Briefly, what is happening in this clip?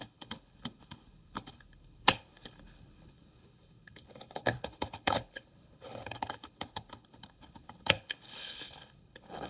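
A snap-off utility knife blade shaving and scraping a crumbly bar of soap: crunchy scraping strokes in short irregular runs, with sharp clicks and crackles as pieces break away.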